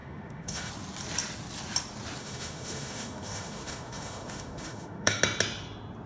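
A metal spoon stirring crunchy fried snack mixture in a stainless steel bowl: dry rustling and scraping with small clicks, starting about half a second in. Near the end come a few quick sharp taps, like the spoon knocked against the bowl, then it stops.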